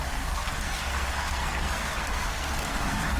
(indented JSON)
{
  "title": "Utena, Lithuania, under the pedestrians bridge",
  "date": "2018-07-17 18:15:00",
  "description": "listening under oedestrians bridge. the road is near",
  "latitude": "55.50",
  "longitude": "25.58",
  "altitude": "106",
  "timezone": "Europe/Vilnius"
}